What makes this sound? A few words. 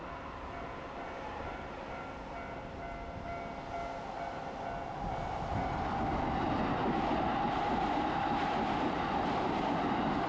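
train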